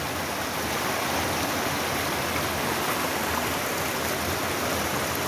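Fast, shallow river rushing and splashing over rocks and boulders: a steady, even roar of water.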